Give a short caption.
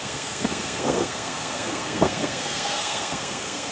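Passenger train of I11 coaches rolling past close by, a steady rumble of wheels on rail.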